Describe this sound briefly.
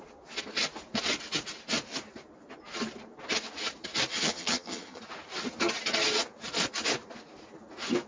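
Metal snow shovel scraping and scooping packed snow: runs of quick, sharp scrapes and crunches with short pauses between them.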